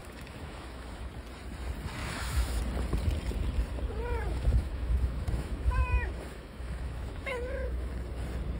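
A cat meowing three times, short arching calls spaced about one and a half to two seconds apart, the last one a little longer.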